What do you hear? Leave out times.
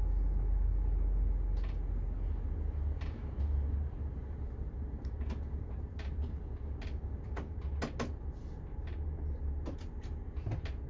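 Setra S 416 UL Business coach's diesel engine and drivetrain heard from inside the cabin near the front as it drives off at low speed. A deep rumble swells and eases with the throttle, and scattered sharp clicks come through over it.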